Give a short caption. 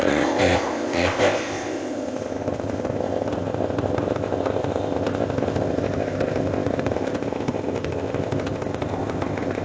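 1965 Poulan 361 two-stroke chainsaw idling steadily.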